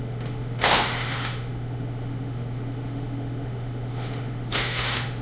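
Ratchet wrench working engine bolts in two short bursts, about half a second in and again near the end, over a steady electrical hum; the bolts are very tight.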